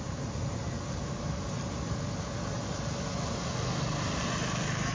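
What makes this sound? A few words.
road traffic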